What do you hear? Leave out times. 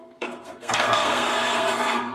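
Steel forge door sliding up and down in its steel channel guides, worked by a lever arm: grinding metal-on-metal scrapes with clanks, about four strokes.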